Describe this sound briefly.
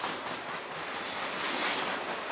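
Freight train cars rolling past close by: a steady rushing rumble with the steel wheels clicking over the rails in a repeating rhythm.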